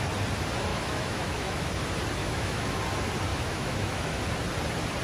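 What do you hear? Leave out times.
Rain Vortex, the indoor waterfall at Jewel Changi Airport, with water gushing down from the dome into its pool as a steady, even rush.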